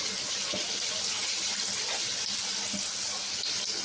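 Kebab rolls deep-frying in hot oil: a steady sizzle, with a few light crackles in the second half.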